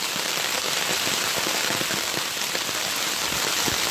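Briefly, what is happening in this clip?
Heavy hail and rain falling on paved ground: a dense, steady hiss full of small sharp ticks from hailstones striking.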